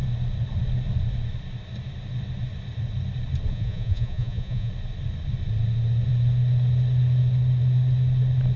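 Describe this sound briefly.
Car engine and road noise from inside the car, a steady low rumble.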